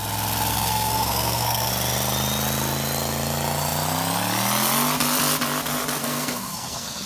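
Twin-turbo 6.0 L LQ4 V8 of a 1980 Camaro Z28 under hard throttle through a tyre-smoking burnout. The engine comes in suddenly just after the start, its pitch climbing steadily for about five seconds with a thin rising whistle above it. It holds briefly, then drops away and fades about six seconds in as the car pulls off.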